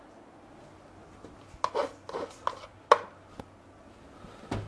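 Metal spoon knocking and scraping wet cat food into a plastic food bowl: a quick run of sharp knocks, then a single dull thump about four seconds in.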